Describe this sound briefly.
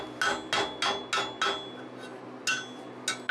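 Hand hammer striking a red-hot flat bar over the anvil horn, bending it into a curve.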